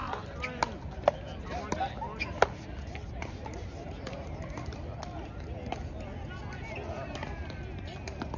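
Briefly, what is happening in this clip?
Pickleball paddles striking a hard plastic ball: sharp pops at irregular intervals through the rallies, a few clustered close together, over a steady low rumble and voices.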